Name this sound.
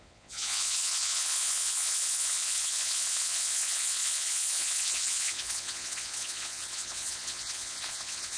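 frying meat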